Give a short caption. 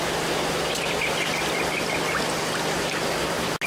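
Shallow river water trickling and splashing as hands scoop and wash in it.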